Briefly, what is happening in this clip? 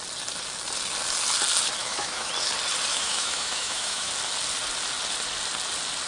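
Wagyu ribeye steak and vegetables sizzling in fat in a hot frying pan.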